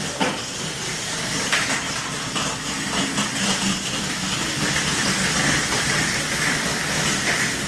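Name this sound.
toy robot car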